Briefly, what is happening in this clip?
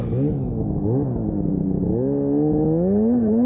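Snowmobile engine revving up and down over and over as the rider works the throttle, heard from the seat.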